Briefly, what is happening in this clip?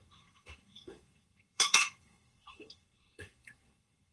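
Metal spoon scraping and clinking against a ceramic bowl as food is scooped, in about five short, sharp strokes with fainter ticks between.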